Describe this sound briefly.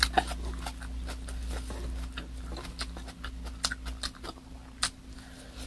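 Close-miked eating: crisp bites and chewing of raw red bell pepper and kiwi slices, with many small wet mouth clicks, over a steady low hum.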